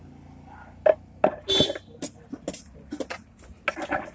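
Quick irregular clicks and clinks of pani puri being made: puri shells cracked open by hand and steel utensils knocking against steel bowls, starting about a second in, with one longer ringing clatter.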